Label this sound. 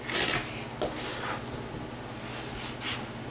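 carving knife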